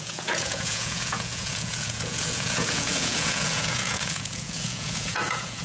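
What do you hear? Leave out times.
Bone-in ribeye sizzling on a hot grate over flaring lump charcoal.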